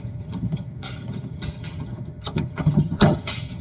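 A plastic headliner clip snapping out of its oval mounting hole in a Mercedes Sprinter van's body: a sharp snap a little over three seconds in, after a few faint clicks and rubbing sounds as the panel is worked loose.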